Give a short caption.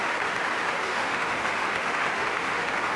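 Audience applauding steadily at the close of an operatic aria.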